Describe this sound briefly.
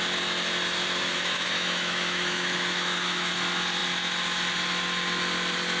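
A 5-axis CNC stone bridge saw running steadily, its diamond blade cutting a stone slab, with a steady hum under a high grinding hiss.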